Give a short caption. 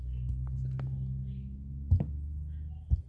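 A handful of sharp knocks.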